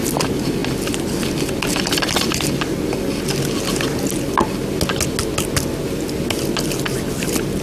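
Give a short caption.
Wet clay slop being scooped and packed by hand into a wooden brick mould on a tree stump.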